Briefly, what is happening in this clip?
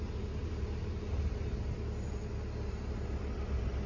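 Excavator's engine running steadily with a low, even engine note.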